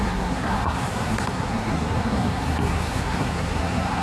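Bus station ambience: a steady low hum of idling buses, with a few short clicks and knocks, the sharpest about a second in, and faint background voices.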